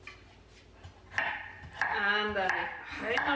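Knife chopping on a cutting board: sharp strokes about every two-thirds of a second, starting about a second in.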